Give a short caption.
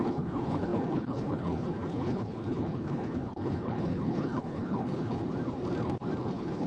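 Police car siren on a rapid yelp.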